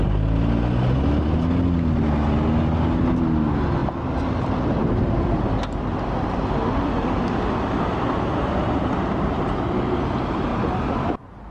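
City road traffic: a steady wash of car and engine noise, with an engine note wavering up and down for a few seconds early in the stretch. About two-thirds of the way through, the sound drops suddenly to a quieter street hum.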